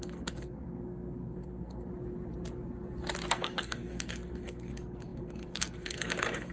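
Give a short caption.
Paper pages of a spiral-bound notebook being turned by hand.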